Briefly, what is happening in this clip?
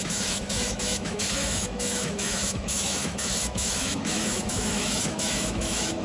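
Continuous spraying hiss, steady throughout, with a low steady hum underneath.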